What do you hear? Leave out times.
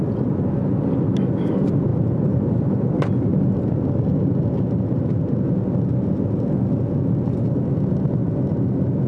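Steady road and wind noise heard from inside a car's cabin cruising at freeway speed.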